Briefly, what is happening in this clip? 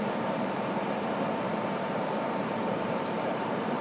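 Steady flight-deck noise of a Boeing 737 descending on approach: a constant rush of airflow and engine noise with a steady high hum running through it.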